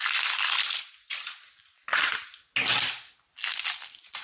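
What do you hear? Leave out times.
Soft modelling clay and slime being pulled apart and squeezed by hand: crackly tearing and crinkling sounds in irregular bursts.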